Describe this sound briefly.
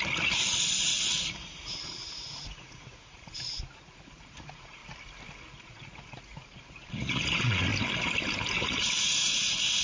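Scuba diver breathing through a regulator underwater.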